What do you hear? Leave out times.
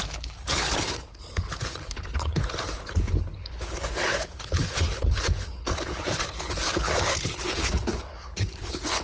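Plastic zip-top bags and plastic-wrapped packaging crinkling and rustling as they are handled and stowed, in irregular bursts with a few dull bumps.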